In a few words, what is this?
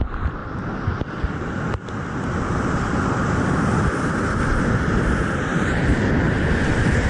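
helicopter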